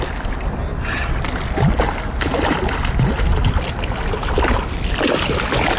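Water splashing and lapping around a kayak, over a steady low rumble, with louder splashes about four and a half to five and a half seconds in.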